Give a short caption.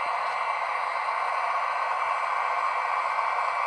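Sound decoder in a model E402B electric locomotive playing recorded E402 sounds through its small speaker: a steady whirring of locomotive cooling fans and running gear that grows gradually louder.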